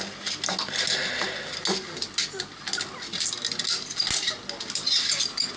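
Irregular small clicks and taps of a plastic Super 8 film reel and film being handled and turned by hand on the projector's reel arm while the film end is threaded onto it. The sharpest clicks come about two and four seconds in.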